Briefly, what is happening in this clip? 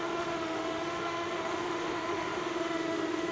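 12-volt ATV (four-wheeler) winch hoisting a wolf carcass: a short blip of the motor.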